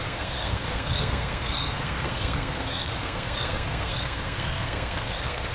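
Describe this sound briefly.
Steady rain falling.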